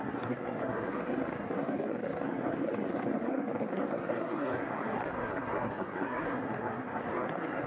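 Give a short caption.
Dual-sport motorcycle engine running at low speed on a rough gravel road, its note shifting with the throttle, under a steady rush of road and wind noise.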